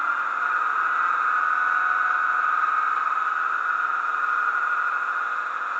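Sound decoder of an H0 model SNCF BB 7200 electric locomotive playing its stationary locomotive sound: a steady high-pitched whine that finishes rising in pitch at the start, then holds. A short click comes near the end.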